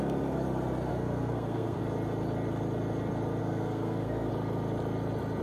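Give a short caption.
DeWalt DXGNI2200 2200-watt inverter generator running steadily.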